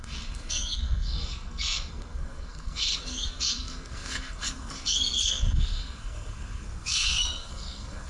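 Small birds chirping in short repeated calls, one every second or so. A low rumble swells about five and a half seconds in and again near the end.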